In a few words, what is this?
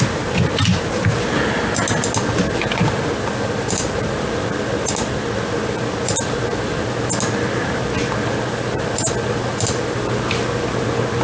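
computer mouse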